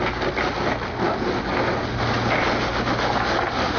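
Ice cubes pouring from a bag into a plastic cooler onto fish: a dense, steady rattle and crunch of many small clicks.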